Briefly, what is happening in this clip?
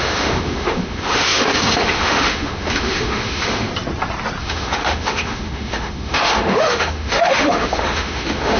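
Camera gear and bags being handled and set down.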